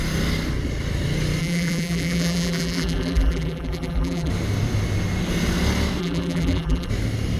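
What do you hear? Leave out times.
KTM 890 Duke R's parallel-twin engine pulling hard through the gears, its note rising and dropping back again and again as it revs up and shifts.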